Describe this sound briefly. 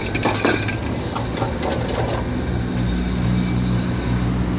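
Aerosol spray-paint cans hissing in short bursts onto poster board, with hands rubbing and scraping paper stencils and a metal bowl being shifted on the board.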